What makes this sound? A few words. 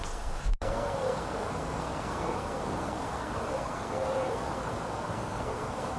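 owl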